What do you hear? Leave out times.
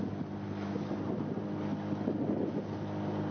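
A motorboat engine running at a steady pitch, with wind buffeting the microphone.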